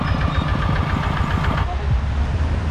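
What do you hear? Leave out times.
Two-wheel walking tractor's single-cylinder diesel engine running with a steady, fast chug.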